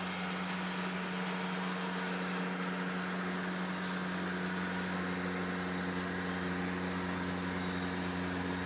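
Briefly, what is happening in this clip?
The 49-horsepower Yanmar engine of a Cooks AC-36 band sawmill runs steadily while the band blade saws through a log. The engine note shifts slightly a few times as the load changes.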